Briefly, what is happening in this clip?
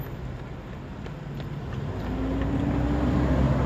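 Outdoor trackside noise just after an electric commuter train has passed.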